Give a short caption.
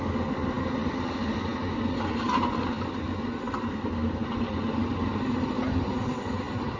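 Heavy diesel machinery, an excavator and dump trucks, running steadily at an earthworks site.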